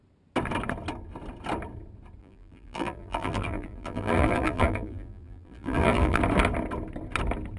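Blue jay on a wire-spiral peanut feeder, pecking and tugging at the peanuts so that the nuts and the wire coil rattle and clatter close up. It comes in three bursts of rapid clicking, the first about half a second in, the others about three and six seconds in.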